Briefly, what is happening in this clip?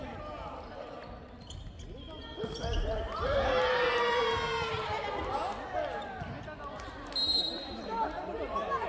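Several people talking and calling out, echoing in a large sports hall, with scattered thuds on the wooden court floor and two brief high squeaks.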